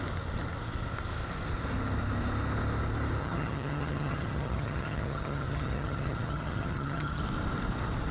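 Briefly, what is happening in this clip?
Motorcycle riding on a rain-soaked road: its engine running, the note building and easing with the throttle, over a steady hiss of tyres on wet tarmac and wind on the microphone.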